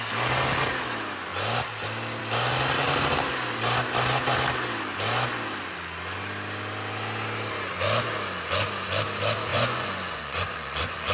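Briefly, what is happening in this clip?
Six-cylinder Cummins diesel engine running and being revved up and down over and over.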